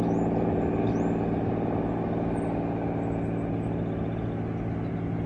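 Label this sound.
truck engine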